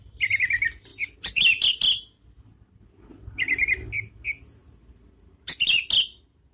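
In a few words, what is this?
thrush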